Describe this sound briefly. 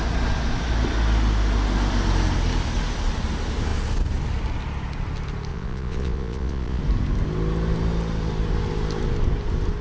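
Modified Volkswagen Golf 7 R's turbocharged four-cylinder engine driving off and accelerating: a deep exhaust rumble.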